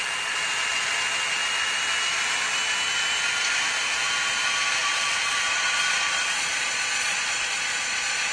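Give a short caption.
Digitrax SDH164D sound decoder in a model locomotive, playing its recorded SD40-2 diesel (turbocharged EMD 645) engine revving up through the small onboard speaker: a thin, steady engine sound with a turbo whine that rises slowly in pitch.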